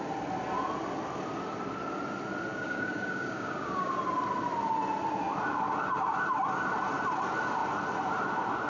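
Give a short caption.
Siren of a 2007 Spartan Gladiator fire engine responding code 3 with lights and siren. It sounds a slow wail, falling, rising and falling again.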